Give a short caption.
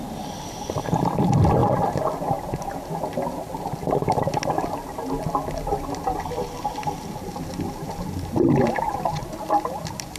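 Underwater sound of a scuba diver breathing through a regulator.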